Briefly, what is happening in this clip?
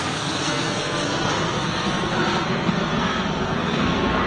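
Boeing 787-10 Dreamliner's jet engines at takeoff thrust as the airliner departs, a loud, steady jet noise. A whining tone and several fainter tones slide down in pitch as it goes by.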